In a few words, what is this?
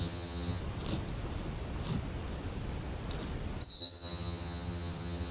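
bird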